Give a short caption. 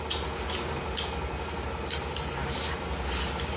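Eating with wooden chopsticks from a bowl: many short clicks and scrapes of the chopsticks against the bowl, mixed with chewing, over a steady low hum.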